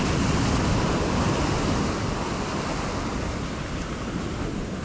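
Ocean surf in the shore break: waves breaking and washing up the sand in a steady rush that swells to its loudest about a second in and then slowly eases.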